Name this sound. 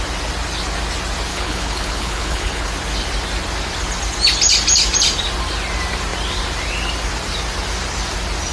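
rain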